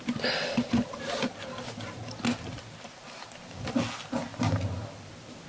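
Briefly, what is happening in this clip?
Light clicks and knocks of an Asus F550Z laptop's plastic keyboard top case being handled and lifted.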